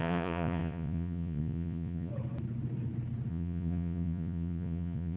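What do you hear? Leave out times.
Steady low electrical hum from a machine in the room.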